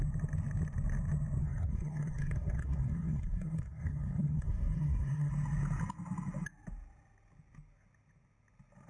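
Loud low rumble of riding a bicycle through a road traffic tunnel. It cuts off abruptly about six seconds in as the bike pulls over and stops, leaving only a quiet background with a few faint knocks.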